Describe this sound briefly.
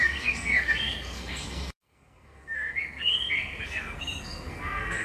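Small birds chirping in quick, high calls.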